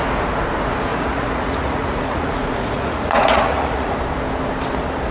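A single sharp clack about three seconds in, with a short ringing tail, as a skateboard is set down on stone floor tiles, over a steady background hum.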